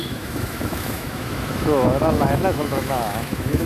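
Motorcycle engine running with the low rumble of city street traffic, heard from the rider's seat. A vehicle horn cuts off just after the start.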